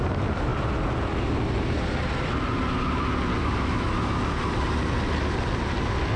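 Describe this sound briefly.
Go-kart engine running hard at racing speed, heard close up from the kart itself, its whine rising and falling several times as the driver accelerates and lifts through the corners.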